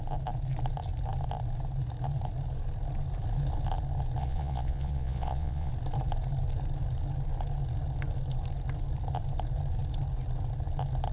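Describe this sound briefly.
Steady wind rumble on the microphone of a camera carried along a race course, with many small clicks and rattles throughout.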